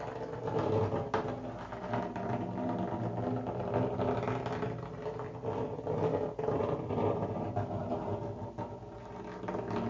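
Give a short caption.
A feather rubbed steadily on the skin of a frame drum, making a continuous whirring drone that swells and fades in waves.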